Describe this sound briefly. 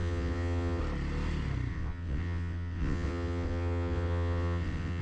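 Kawasaki KLX300R dirt bike's single-cylinder four-stroke engine under way, its revs rising and falling over and over with the throttle, with some clattering from the bike now and then.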